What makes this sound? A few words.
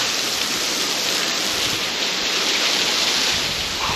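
running water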